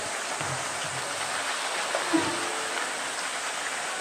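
Pool water splashing and sloshing as a polar bear thrashes about with a bamboo tube in it. There are a few low thuds, and one short, louder sound about two seconds in.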